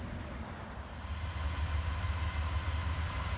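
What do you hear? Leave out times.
Freight cars rolling past on the rails, a steady rumble with wheels clicking over rail joints.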